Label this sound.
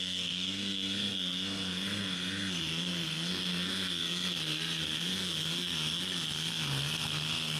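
tractor engine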